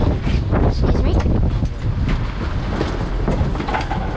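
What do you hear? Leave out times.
Steady low rumble of wind and sea on the open deck of a fishing boat in rough water, with scattered knocks and muffled voices now and then.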